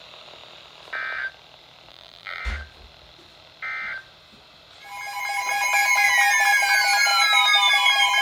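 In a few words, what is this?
weather radio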